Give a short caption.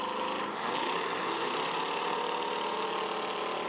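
Demolition derby car engines revving hard, their pitch rising and falling over and over as the cars drive and ram each other on the dirt track.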